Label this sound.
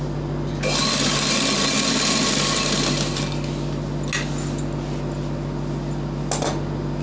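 sewing machine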